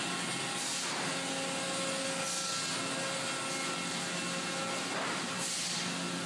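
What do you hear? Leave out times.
Sawmill machinery running with a steady, even hum.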